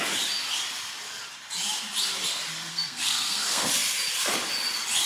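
Radio-controlled monster truck running on a concrete floor: its electric motor whining and its tyres hissing as it drives over ramps. Several sharp knocks come from its ramp hits and landings, at the start and again from about four seconds in.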